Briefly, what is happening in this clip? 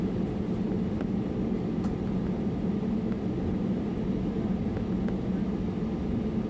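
Airbus A320neo cabin noise from its CFM LEAP-1A engines: a steady, even hum with no change in pitch or level.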